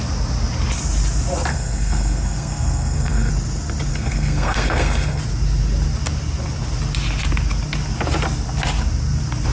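Paper notebook pages being handled and turned, with a few short crisp rustles, the loudest about halfway through. Underneath runs a steady insect chorus.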